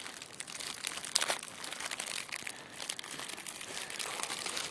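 Plastic snack wrapper crinkling and crackling as it is handled and opened, with the sharpest crackle about one and a half seconds in.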